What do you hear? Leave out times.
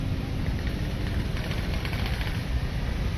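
Road traffic: diesel engines of coaches and a truck rumbling steadily, with motorcycles passing.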